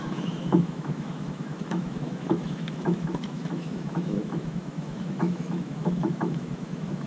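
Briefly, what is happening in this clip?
Outdoor ambience with a steady low hum and scattered faint clicks and taps.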